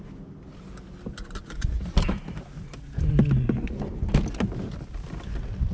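Clicks, knocks and rustling as the driver of a parked Mercedes-AMG C63 S pulls the interior door handle and opens the driver's door, with a heavy low thump about three seconds in.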